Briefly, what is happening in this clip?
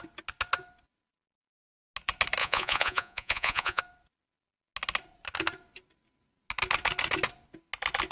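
Typing on a computer keyboard: bursts of rapid keystrokes with short pauses between them, and two brief silent gaps.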